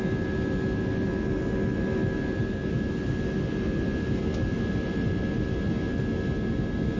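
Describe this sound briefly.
Airliner's turbofan engines at takeoff power, heard from inside the cabin: loud and steady, several fixed whining tones over a heavy low rumble as the aircraft runs down the runway.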